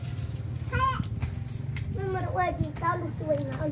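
Young children's voices, a high-pitched call about a second in, then babbling and chattering, with no clear words. A steady low hum runs underneath.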